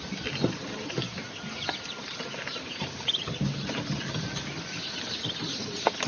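Ducklings pecking grain from a plastic feeder tray: scattered small clicks and taps from their bills, with a few short, high peeps.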